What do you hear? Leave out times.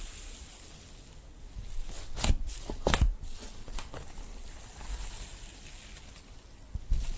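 Thick, fluffy slime being scooped and pressed with a plastic spoon, giving crisp crackling and crunching pops.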